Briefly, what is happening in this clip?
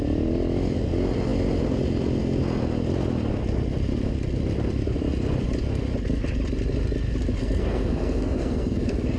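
Trail motorcycle engine running steadily under way, with scattered knocks and clatter from the bike over rough ground.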